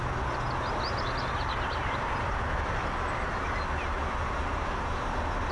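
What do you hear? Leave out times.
Class 45 'Peak' and Class 25 diesel locomotives idling, a steady low rumble.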